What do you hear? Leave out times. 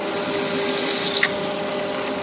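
Small tank's water filter running: a steady motor hum under trickling, splashing water.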